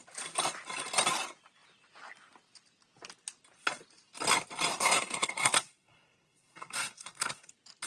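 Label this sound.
garden hoe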